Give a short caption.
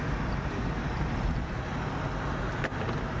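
Loud, steady cabin noise inside a moving van: a low rumble with a hiss of road noise.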